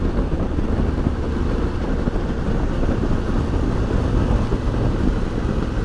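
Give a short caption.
Motorcycle engine running while riding along the road, a steady drone under a constant rumble.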